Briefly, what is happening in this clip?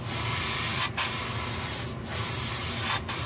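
Dual-action airbrush hissing as it sprays water-based paint in short passes.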